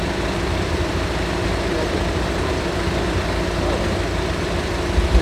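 Steady street traffic noise with a low engine hum from idling vehicles. Near the end it cuts to a louder, close car engine idling as a man starts to speak.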